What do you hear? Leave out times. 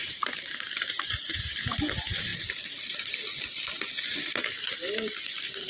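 Fish grilling over charcoal on a wire rack: a steady sizzling with frequent sharp crackles as soy sauce is squeezed from a bottle onto the hot fish.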